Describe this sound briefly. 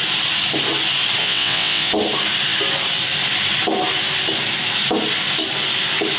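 Freshly added chicken pieces sizzling in hot oil with fried shallots and chilli paste in a metal wok. A wooden spatula stirs them, scraping and tapping against the wok at irregular intervals.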